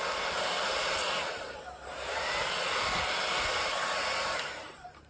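Handheld hair dryer blowing, warming a beeswax foundation sheet to soften it for rolling. Its steady rush dips briefly about two seconds in and fades out near the end.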